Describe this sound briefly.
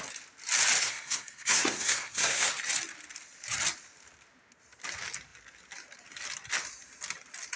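Plastic bags rustling and crinkling in quick irregular bursts as they are rummaged through by hand.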